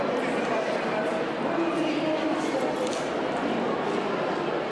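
Many people talking at once in a large indoor hall, a steady echoing hubbub of voices with no single voice standing out.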